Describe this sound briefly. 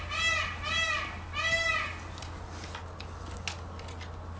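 North American porcupine whining: six high, pitched calls that each rise and fall.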